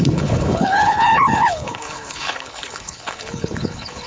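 A child's high voice calling out once in a drawn-out call that rises and then falls, after low, indistinct talk at the start.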